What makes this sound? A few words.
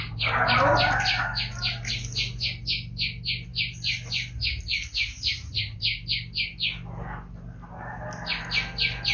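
animal call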